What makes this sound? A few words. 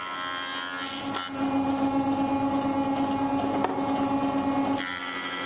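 orbital sander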